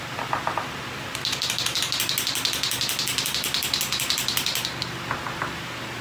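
Paint pen being shaken: the mixing ball rattles inside the barrel in a fast, even run of clicks, about ten a second, starting about one and a half seconds in and lasting about three and a half seconds.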